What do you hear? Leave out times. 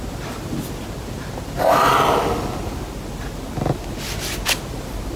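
A pen drawing a line along a plastic ruler on paper.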